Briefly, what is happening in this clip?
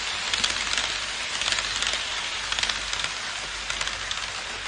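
HO-scale model train, double-headed EF81 electric locomotives with Twilight Express cars, running on plastic-roadbed sectional track: a steady, crackly rattle of metal wheels on the rails.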